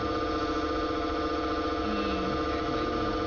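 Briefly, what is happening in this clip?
Steady electrical hum with several held tones, running unchanged through the recording's background.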